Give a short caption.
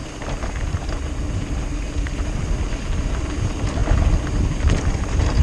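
Wind buffeting the GoPro's microphone as a mountain bike rolls fast down a rocky dirt track, with tyres crunching over gravel and scattered clicks and rattles from the bike.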